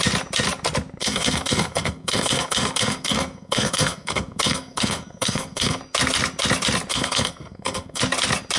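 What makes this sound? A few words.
typing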